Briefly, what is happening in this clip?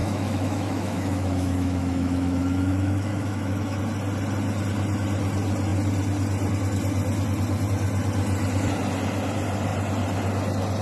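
Engine of a small rice combine harvester running steadily and loudly as it works through the paddy.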